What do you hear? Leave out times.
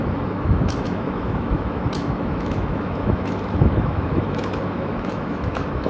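Kitchen knife paring the tough, spiny rind off an unripe green jackfruit: irregular crisp clicks and scrapes as the blade cuts, over a steady low hum.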